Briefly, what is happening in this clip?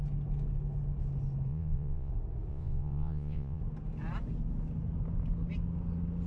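Car running along a highway, heard from inside the cabin.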